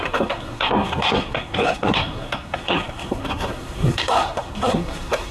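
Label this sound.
bolts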